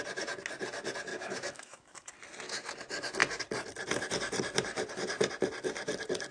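Sandpaper rubbed by hand over carved wood in rapid back-and-forth strokes, with a short pause about two seconds in. It is sanding off excess hardened super glue from a filled crack.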